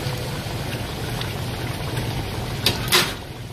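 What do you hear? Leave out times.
Vegetable oil sizzling steadily with small crackles around chimichangas frying in a cast iron skillet.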